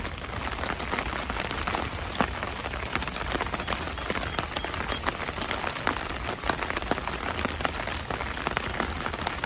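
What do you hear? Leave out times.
Steady rain falling on the ground, a dense even hiss dotted with many small drop ticks.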